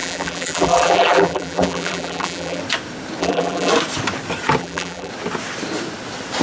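Handling noise from an old reel-to-reel tape recorder's chassis being shifted about on a bench: a rubbing scrape about half a second in, then a few sharp clicks and knocks.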